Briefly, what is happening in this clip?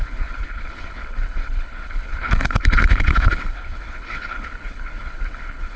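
Handling noise from a GoPro Hero3 in its housing strapped to a trotting dog's back harness.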